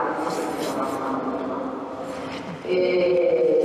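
Speech only: a person talking in Italian over a microphone, with no other sound standing out.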